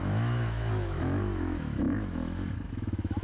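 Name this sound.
dirt bike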